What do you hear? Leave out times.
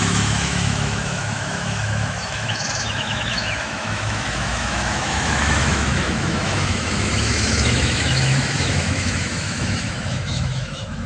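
A motor vehicle going by.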